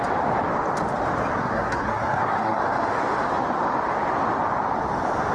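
Steady noise of busy road traffic passing on a main road, a continuous even rush of cars and lorries.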